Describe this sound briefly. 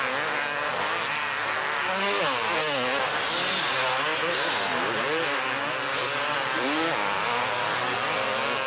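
Several motocross bike engines revving hard and easing off as the bikes race past, their pitches rising and falling and overlapping.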